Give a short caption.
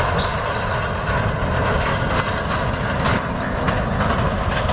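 Diesel sugarcane haul truck pulling three trailers, running steadily as it drives down a dirt road and passes close by.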